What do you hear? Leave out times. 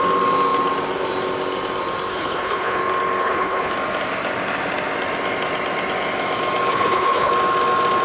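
Lagun vertical milling machine's spindle turning a 1/4-inch end mill at 2500 RPM as it cuts a slot through a plastic block under power feed: a steady machine hum with a high whine.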